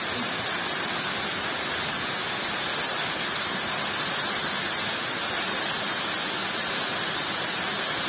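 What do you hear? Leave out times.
Steady hiss of falling water, an even rush with no rhythm, and a couple of faint knocks.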